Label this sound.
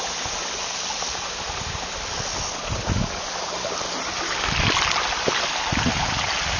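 waterfall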